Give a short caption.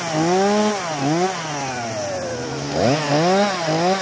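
Stihl petrol chainsaw revved in short bursts of quick throttle blips, the engine pitch climbing and dropping several times in each burst.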